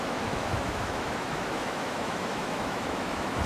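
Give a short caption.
Steady rushing of flowing water, an even noise without pauses.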